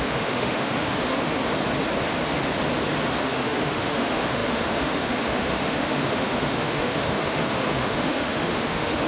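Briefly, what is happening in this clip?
Waterfall pouring down a rock face into a plunge pool: a steady, even rush of falling water that does not change.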